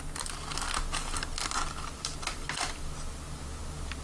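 Scissors snipping through the clear plastic bag of a packaged eraser set: a run of irregular crisp clicks and snips, the sharpest one about three-quarters of the way through.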